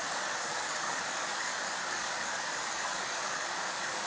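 Steady rush of water pouring through the outlet openings of a small weir into the channel below, an even noise that does not change.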